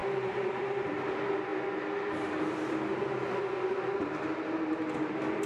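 Steady mechanical drone with a constant hum, with a few light clicks near the end.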